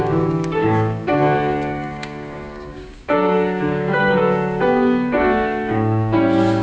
alljährliches klavier vorspiel der Klavierschüler in der schulaula.hier: die weihnachtslieder auswahl
soundmap nrw - weihnachts special - der ganz normale wahnsinn
social ambiences/ listen to the people - in & outdoor nearfield recordings
waldorfschule, aula